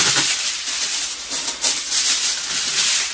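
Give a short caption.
Aluminium foil pulled off its roll and handled.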